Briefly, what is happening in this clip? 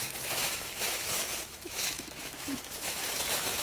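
Tissue paper rustling and crinkling without a break as it is unfolded by hand to unwrap a crocheted garment.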